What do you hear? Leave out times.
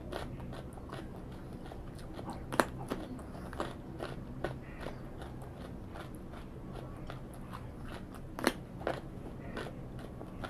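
Raw carrot being bitten and chewed close up: a few loud, sharp crunches as pieces snap off, with many smaller crunches of chewing in between.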